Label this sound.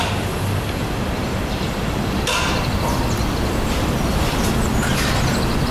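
footsteps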